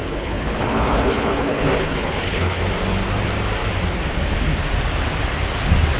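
A motor vehicle passing close by on a wet road, its engine note swelling and fading over steady wind noise on the microphone and tyre hiss.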